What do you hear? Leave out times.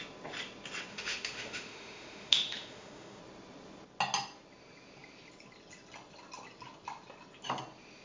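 Wine bottle and wine glass clinking and knocking against a kitchen countertop: a scattering of separate sharp clinks and knocks, some loud, some light.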